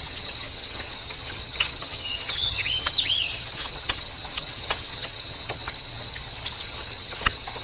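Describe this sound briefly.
Steady, high-pitched drone of an insect chorus in forest.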